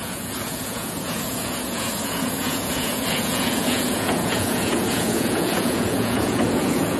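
Miniature live-steam replica of a GWR King Class locomotive running on its track, hissing steam with faint exhaust chuffs, growing steadily louder as it draws closer.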